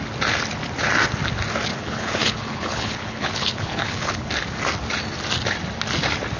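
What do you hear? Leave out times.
Footsteps of several people walking on a dirt and gravel path, a faint run of soft steps throughout.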